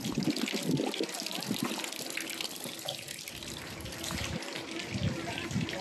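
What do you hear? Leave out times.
Running water trickling and splashing continuously, fairly faint.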